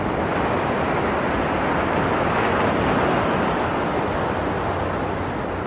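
Sea waves washing up on a beach, a steady rush of surf that swells about halfway through and then eases off.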